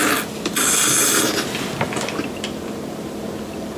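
Two short breathy mouth-and-nose noises as a woman takes crab meat into her mouth straight off another person's finger, followed by a few faint clicks of chewing.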